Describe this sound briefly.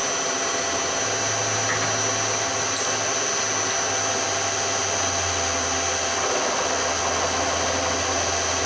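Milling machine spindle running with a steady high whine as a 5 mm end mill cuts a groove in an aluminium bracket.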